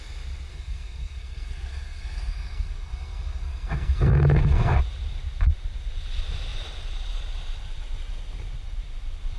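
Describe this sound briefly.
Wind buffeting a GoPro HERO4 Black's microphone as a low rumble.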